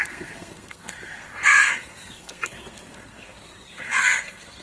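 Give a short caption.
A flock of house crows cawing as they feed.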